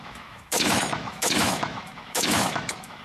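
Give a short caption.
Smith & Wesson M&P15 Sport II AR-15 rifle firing .223 rounds semi-automatically, one shot at a time.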